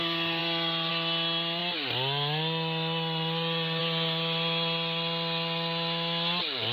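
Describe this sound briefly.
Husqvarna 3120XP chainsaw, a big two-stroke, cutting into a rain tree's trunk.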